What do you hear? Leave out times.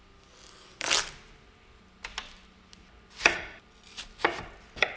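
Knife chopping food on a cutting board.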